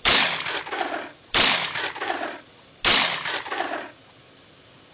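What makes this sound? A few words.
pistol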